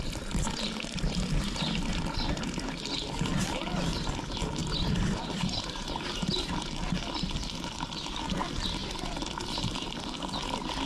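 Animal calls over a steady outdoor background, with scattered short knocks.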